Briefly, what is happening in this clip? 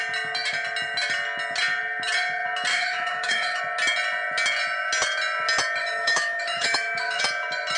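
Many hanging temple bells rung by hand together for the evening aarti.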